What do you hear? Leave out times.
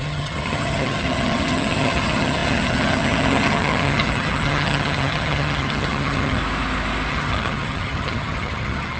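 1960 NSU-Fiat Neckar 1100 Spezial's four-cylinder petrol engine.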